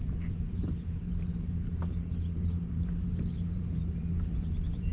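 A steady low rumble with a constant hum, and a few faint clicks scattered through it.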